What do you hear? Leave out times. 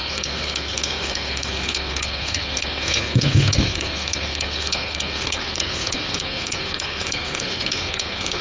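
Escapement of an old French alarm-clock movement ticking steadily as it runs. The movement runs only when laid flat and stops when stood upright, so it needs servicing.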